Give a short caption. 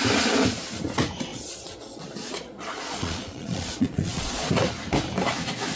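Cardboard box and packaging being handled by hand during an unboxing: irregular rubbing, sliding and rustling with scattered clicks and knocks.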